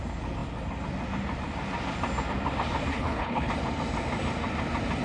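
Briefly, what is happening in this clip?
Heavy earthmoving machinery working: a diesel engine runs steadily.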